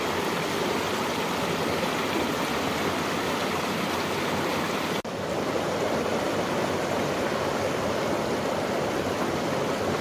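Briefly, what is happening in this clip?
Mountain stream running over rocks: a steady rush and splash of water whose tone shifts abruptly a few times.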